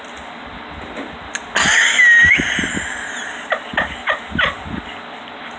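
Glass cabinet door of a TV stand being pawed and rattled by a cat: a sudden scraping rush with a short squeak about two seconds in, then four sharp knocks in quick succession.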